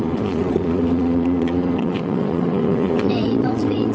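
Steady drone of a car's engine and road noise heard from inside the cabin while driving, with an even hum and no sudden changes.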